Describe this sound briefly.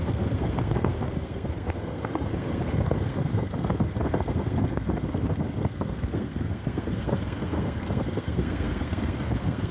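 Honda NXR 150 Bros motorcycle's single-cylinder engine running steadily at cruising speed, mixed with strong wind rush on the bike-mounted microphone.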